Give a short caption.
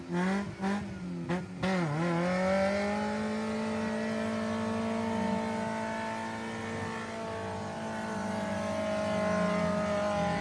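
Off-road 4x4's engine revving hard over and over, its pitch rising and dropping with quick throttle stabs.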